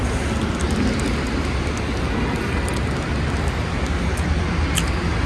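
Steady low rumble of city street traffic, an even noise with no clear events in it.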